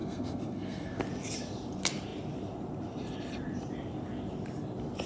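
Felt whiteboard eraser rubbing on the board and a dry-erase marker scratching out a number, in short scratchy strokes, with two sharp clicks about one and two seconds in.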